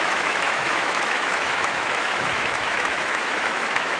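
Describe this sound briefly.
Audience applause.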